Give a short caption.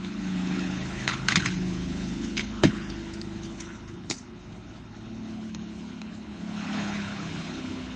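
Low, wavering hum of vehicle engines in the background, with a few sharp clicks of a precision screwdriver and small screws on the phone's metal midframe.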